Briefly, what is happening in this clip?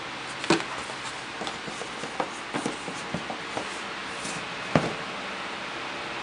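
Sneakers and a cardboard shoebox being handled during an unboxing.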